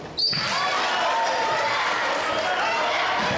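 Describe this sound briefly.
Basketball bouncing on a hardwood gym floor amid indistinct shouting voices from players and spectators, echoing in a large gym.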